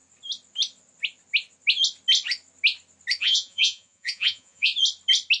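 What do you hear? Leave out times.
Several caged common quails (batair) calling, short sharp notes repeated in quick runs with the birds overlapping.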